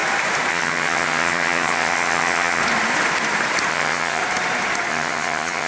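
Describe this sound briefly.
Audience applauding steadily, a dense even ovation right after the final note of an operatic aria.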